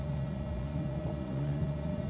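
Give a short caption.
Room tone: a steady low hum with a faint, steady high tone above it, and no distinct events.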